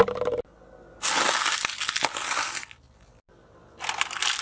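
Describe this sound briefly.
A car tyre rolls over and crushes one object after another.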